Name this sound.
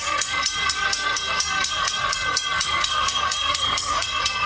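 crossing bell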